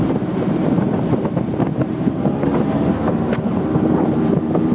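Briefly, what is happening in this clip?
70 hp outboard motor driving a jon boat at speed, running strongly.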